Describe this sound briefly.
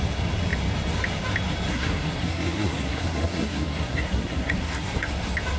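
The cars of a loaded coal train rolling past: a steady low rumble of wheels on rail, with scattered light clicks.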